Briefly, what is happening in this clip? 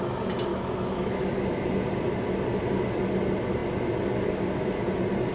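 A fan running with a steady hum.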